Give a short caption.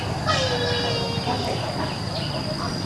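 Outdoor insect chorus: a steady high-pitched insect drone.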